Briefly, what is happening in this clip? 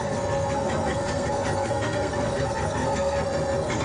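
Indesit front-loading washing machine on its spin cycle: the drum spins with a steady hum and a constant mid-pitched tone that neither rises nor falls.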